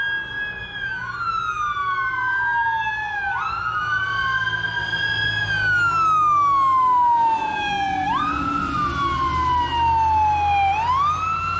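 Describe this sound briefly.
Fire truck sirens wailing on a call.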